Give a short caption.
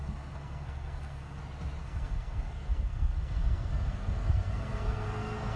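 Kitchen knives clicking and scraping against each other as they are handled in a tray and set down.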